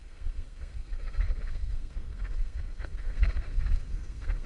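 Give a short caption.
Mountain bike descending a rough dirt-and-rock singletrail at speed: wind buffets the microphone and the bike rattles and knocks over roots and stones.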